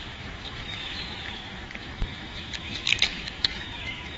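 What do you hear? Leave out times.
Small birds chirping in short, scattered calls over a steady outdoor hiss, with faint patter and tearing from a juvenile bald eagle picking at fish in the nest.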